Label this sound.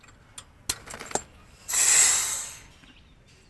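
air hydraulic jack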